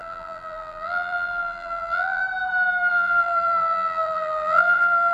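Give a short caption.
Fire engine siren winding down in a long falling wail.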